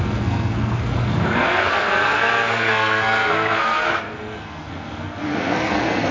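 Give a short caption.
Drag-racing cars, a 1986 Conquest TSi with its turbocharged 2.6-litre four-cylinder and a Ford Mustang.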